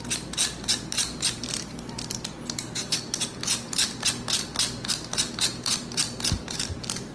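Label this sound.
potato peeling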